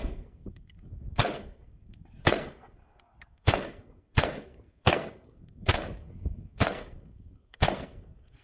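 Nine single gunshots from an AR-style carbine fired at a slow, steady pace, roughly one a second. Each is a sharp crack with a short echo after it: the rifle's first test firing, cycling and shooting as it should.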